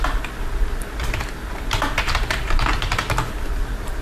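Computer keyboard typing in several quick bursts of keystrokes, with a low steady hum underneath.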